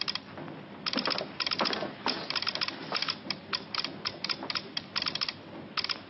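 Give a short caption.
Telegraph key of a ship's radio clicking out Morse code in quick, irregular runs.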